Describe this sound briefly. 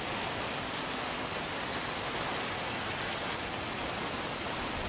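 A two-tiered park fountain, its many arcing jets and water-spouting dog sculptures splashing into the basin: a steady, even rush of falling water.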